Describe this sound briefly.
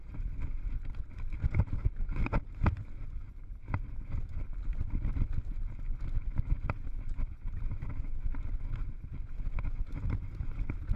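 Mountain bike rattling and clattering over rocky singletrack, tyres and frame knocking on the rough rock, heard from a camera on the rider with wind rumbling on the microphone.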